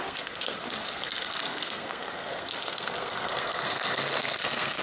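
Bicycles riding past on wet asphalt: a soft hiss of tyres on the wet road that swells as they come near, with a few light clicks.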